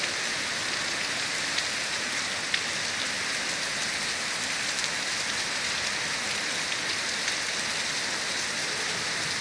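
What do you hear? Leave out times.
Heavy monsoon rain pouring steadily, a dense hiss with a few sharp drip ticks.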